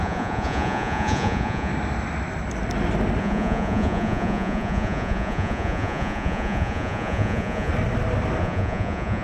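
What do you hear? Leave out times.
Diesel freight train moving past: Norfolk Southern locomotives running and freight cars rolling on the rails.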